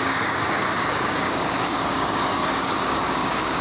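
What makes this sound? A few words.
truck engine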